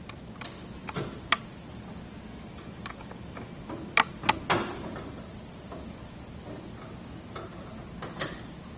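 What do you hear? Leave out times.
Scattered clicks and light knocks from a Daktronics multi-line controller (MLC) board being handled and worked off its back panel in a metal enclosure.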